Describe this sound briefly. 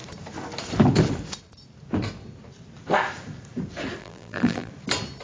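A series of short wordless vocal cries and groans, one after another, with knocks and a light metallic jangle among them.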